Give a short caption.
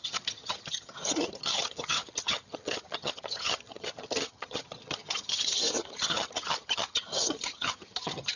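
Close-miked eating sounds of small shellfish in chili oil: shells cracking and being pulled apart by hand, with wet crunching and chewing, in dense irregular crackles and clicks.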